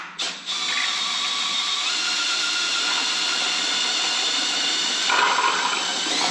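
Electric drill spinning the oil pump to flush fresh oil through a Ford 352 FE V8 block's oil galleries: a couple of short trigger pulls, then a steady run with a faint motor whine while oil pours out of the block and splashes into a drain pan.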